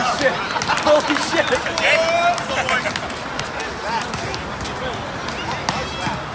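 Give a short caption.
Volleyball being played on an outdoor asphalt court: occasional sharp thuds of the ball being hit and bouncing, with players and onlookers calling out in two stretches of shouting.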